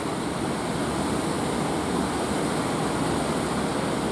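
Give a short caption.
Ocean surf breaking and washing ashore: a steady rush of waves.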